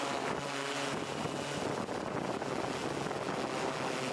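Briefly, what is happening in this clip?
Radio-controlled model aircraft in flight.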